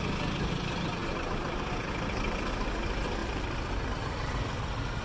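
Bus engine idling steadily close by, a continuous low rumble under general traffic noise.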